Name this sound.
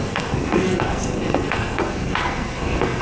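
table tennis ball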